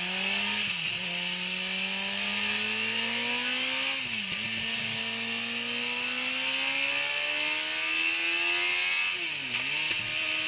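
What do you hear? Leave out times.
Kawasaki ZX-10R inline-four motorcycle engine accelerating hard through the gears, its pitch climbing and dropping at each of three upshifts on the stock exhaust, under a loud hiss.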